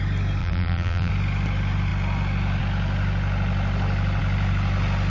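Steady low hum of an engine idling.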